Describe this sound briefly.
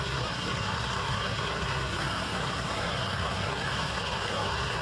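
Kubota M108S tractor's four-cylinder turbo diesel idling steadily.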